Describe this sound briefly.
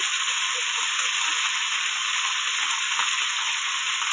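Pumpkin leaves frying in hot oil in a wok, with potatoes and jackfruit seeds beneath them: a steady sizzle.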